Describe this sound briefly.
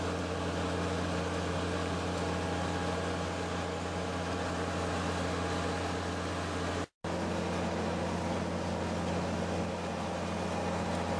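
Tractor engine running at a steady speed, a continuous droning hum.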